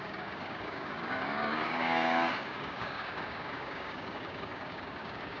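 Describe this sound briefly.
Old tractor engines running steadily.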